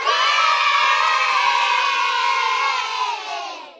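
A crowd of children cheering and shouting together, held for about three and a half seconds, slowly falling in pitch and fading out near the end.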